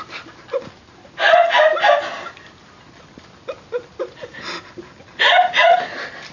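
A woman laughing in two short bouts, with faint clicks and rustles between them from a kitten inside a plastic bread bag.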